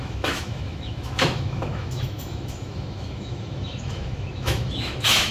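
Wooden coop panels knocking and scraping as they are handled and fitted together: a few light knocks, then two louder scraping knocks in quick succession near the end, over a steady low hum.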